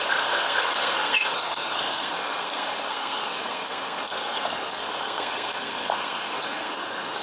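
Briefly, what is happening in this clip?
Small birds chirping faintly: many short, high chirps repeating over a steady hiss of background noise, with a few sharp clicks.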